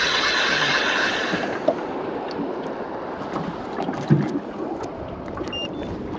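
Fishing line rushing off a fishing reel as the rod is cast, for about two seconds. Then water lapping against a small boat.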